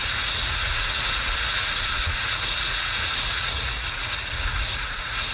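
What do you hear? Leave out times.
Honda XR600's single-cylinder four-stroke engine running steadily under way, with wind noise on the microphone.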